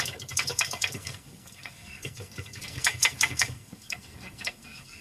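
A metal utensil clinking rapidly against the inside of a mug as milk and cup-of-soup powder are stirred together, in quick runs of clicks that are busiest at the start and again about three seconds in, over a low steady hum.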